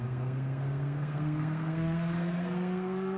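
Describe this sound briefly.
Rally car engine revving hard under full acceleration, its pitch climbing through each gear and dropping sharply at each of several upshifts.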